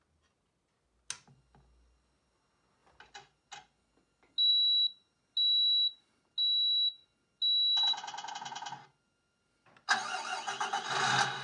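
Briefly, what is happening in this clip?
Sound unit of a Tamiya Scania R620 model truck playing through a small speaker.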